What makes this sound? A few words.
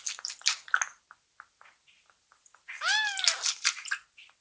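kitten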